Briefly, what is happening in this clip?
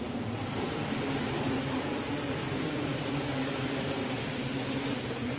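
A pack of 500cc cage karts racing on a dirt oval, several engines running at once, their pitch wavering up and down as they accelerate and lift through the turns.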